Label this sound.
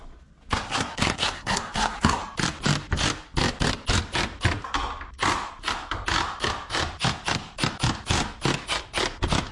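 hand tool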